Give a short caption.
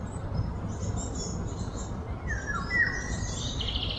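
Outdoor birdsong.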